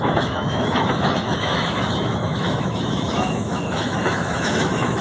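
Freight train flatcars loaded with concrete sleepers rolling past on the rails: a steady rumble of wheels and wagons.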